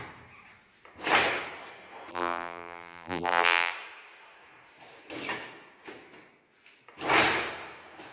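Manual lever-arm blade shear (pala makas) cutting sheet metal: a series of sharp shearing strokes, each a sudden rasping snap that dies away, about every one to two seconds, the loudest about a second in and near the end.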